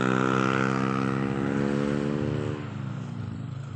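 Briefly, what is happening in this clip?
A motor vehicle's engine passes close by.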